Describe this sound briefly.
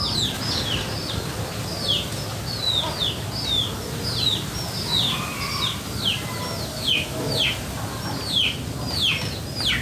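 A bird peeping over and over.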